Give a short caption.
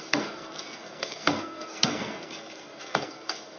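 A hammer striking a plastic bag laid on a thick round wooden chopping block: about eight sharp, separate knocks at an uneven pace, pounding whatever is inside the bag.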